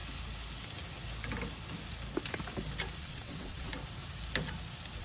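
Steaks and hot dogs sizzling steadily on a hot grill grate, with several sharp clicks of metal tongs against the meat and grate in the second half.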